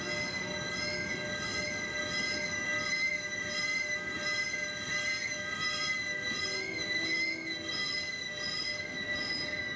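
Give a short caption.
Freight train of tank cars and covered hoppers rolling past, its wheels squealing in several steady high-pitched tones that waver.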